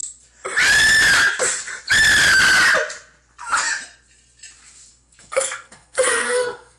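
A person's loud, high-pitched vocal cries: two long shrieks about half a second in and one and a half seconds in, followed by several shorter yelps.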